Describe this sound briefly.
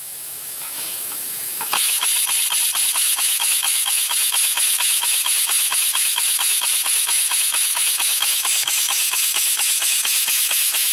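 Air compressor converted into a piston engine, running on compressed air: a loud hiss of air exhausting through its air-chuck valves, pulsing rapidly and evenly.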